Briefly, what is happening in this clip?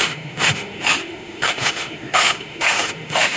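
Steel mason's trowel scraping and slapping wet concrete as the sloped top of a trapezoidal footing is shaped.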